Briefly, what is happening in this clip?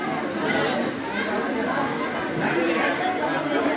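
Hubbub of many children chattering and talking over one another, with no single voice standing out.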